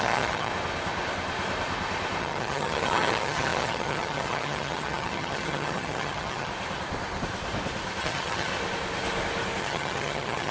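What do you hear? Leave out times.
Passenger train's wheels running on the track with a steady, loud rumble.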